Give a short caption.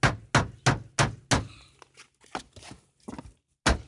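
Claw hammer striking the edge of metal roof valley flashing.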